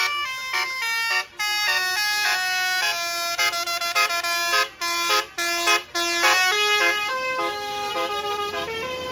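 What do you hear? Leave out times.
Basuri telolet bus horns playing a stepped multi-note tune, several horn tones sounding together, loud.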